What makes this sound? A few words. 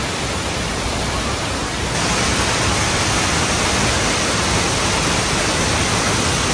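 waterfall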